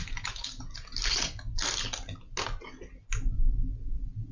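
Foil trading-card pack wrapper crinkling as it is torn and peeled off the cards, a run of irregular crackles that dies down a little past three seconds, leaving soft handling of the cards.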